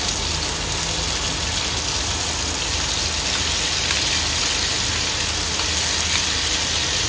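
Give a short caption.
Food sizzling steadily in a hot frying pan, a dense even crackle with faint scattered pops, over a constant low hum.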